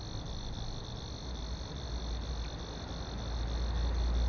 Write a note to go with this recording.
The insects in the bushes, traffic sound, The train runs through, Zoom H6